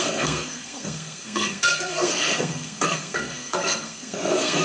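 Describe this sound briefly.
Metal spoon stirring sliced onions frying in oil in an aluminium pot: irregular scrapes against the pot with a few sharp clinks, over the sizzle of the frying onions.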